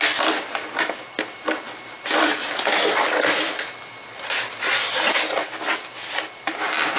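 Hands rubbing, pressing and tapping on a foam RC model airplane fuselage: scattered sharp clicks and scrapes, with three longer rasping rubs.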